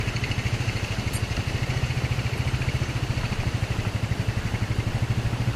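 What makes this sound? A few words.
ATV engine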